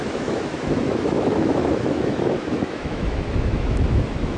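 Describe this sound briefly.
Ocean surf washing on the shore.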